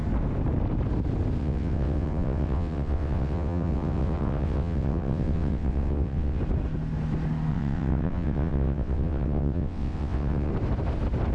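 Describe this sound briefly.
Heavy wind buffeting the microphone over a center-console boat running at speed, its hull hissing and slapping through the water.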